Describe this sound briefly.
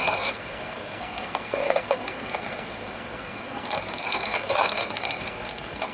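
Rustling and crinkling of diamond painting kits and their plastic packaging being handled, in short bursts.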